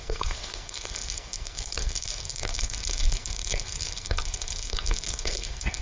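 Close-miked ASMR mouth sounds: kisses and wet lip smacks into the microphone, about ten sharp pops spaced unevenly.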